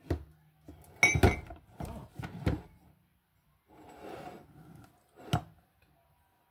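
Dishes and utensils clinking and knocking on a tabletop. There are a few sharp knocks, a louder clattering cluster about one and a half seconds in, and a single knock about five and a half seconds in as a ceramic mug is handled.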